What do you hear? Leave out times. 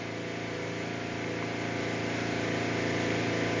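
Steady machine hum, a drone with many even overtones, slowly growing a little louder.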